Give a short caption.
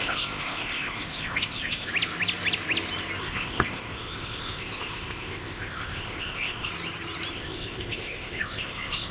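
Small birds chirping faintly.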